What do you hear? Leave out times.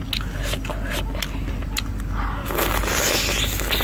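Close-up eating of grilled tiger prawns: chewing with many short, sharp crunches as the prawn shells break between the teeth.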